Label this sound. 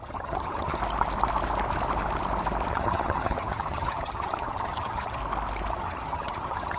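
birds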